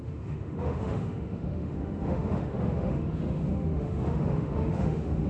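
Approaching New York City subway F train rumbling through the tunnel, growing louder about half a second in and then holding steady.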